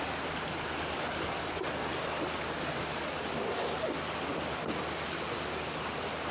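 Steady hiss of water and wind around a fishing kayak, with two short knocks, one about two seconds in and one about five seconds in.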